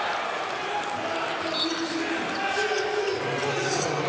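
A handball bouncing on the indoor court over steady arena crowd noise and voices.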